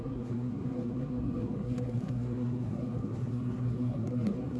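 Pit Boss pellet grill's fan running with a steady hum, with a few faint ticks.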